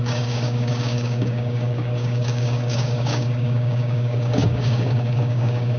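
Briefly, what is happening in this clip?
Tissue paper rustling and crinkling and a cardboard shoebox being handled, with scattered short clicks and crackles. Under it runs a steady low hum from a spinning ceiling fan.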